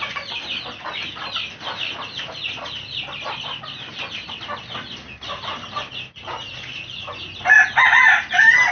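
Chickens clucking: a steady run of quick, short calls, with a louder two-part call near the end.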